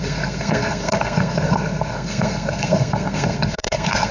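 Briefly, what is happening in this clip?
Sheets of paper being leafed through and shuffled close to a microphone: a run of short, irregular crackles and taps.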